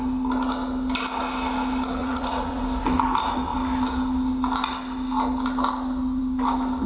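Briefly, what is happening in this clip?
Stage soundtrack for a contemporary dance piece: shifting noisy textures over one steady held low tone.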